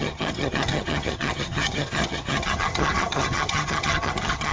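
Handsaw cutting through a wooden board in quick, even back-and-forth strokes, cutting out a notch.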